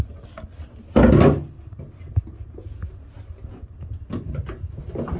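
A single short, loud knock about a second in, followed by faint clicks and rustling.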